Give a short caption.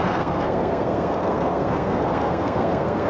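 Wind rushing over the microphone on a moving motorcycle, a steady loud roar mixed with the motorcycle's running engine and road noise.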